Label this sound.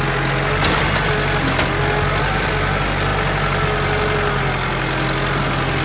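tractor engine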